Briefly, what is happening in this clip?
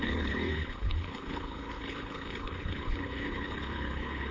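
KTM dirt bike engine heard from the rider's helmet, revving up and down as it climbs a rough dirt trail. A few sharp knocks come from the bike over the rough ground.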